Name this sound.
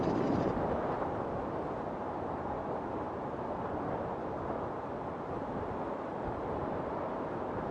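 wind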